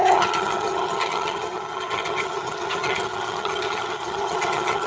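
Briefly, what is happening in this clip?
Electric stand mixer switched on.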